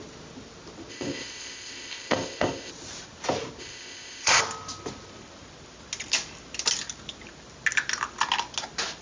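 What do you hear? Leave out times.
Kitchen work at a countertop: scattered knocks, taps and clinks on a ceramic mixing bowl and counter, some taps ringing briefly.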